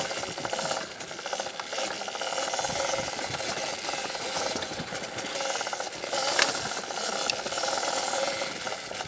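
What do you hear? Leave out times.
CZEM Drill One electric enduro bike being ridden: a steady motor and drivetrain whine over rushing noise, with scattered knocks.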